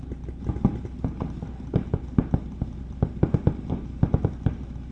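Paintball markers firing during play: a string of sharp pops at irregular spacing, coming faster from about two seconds in.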